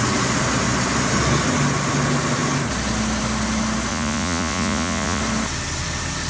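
Truck-mounted crane's engine running steadily as it hoists a steel beam. The drone changes pitch about two and a half seconds in and drops quieter near the end.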